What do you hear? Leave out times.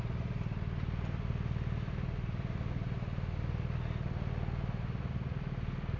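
Motorcycle engine running, a steady low rumble.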